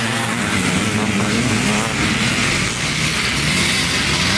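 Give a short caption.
Vintage two-stroke motocross motorcycles racing through a corner one after another, their engines revving up and down in a continual run of rising and falling engine notes as each bike accelerates away.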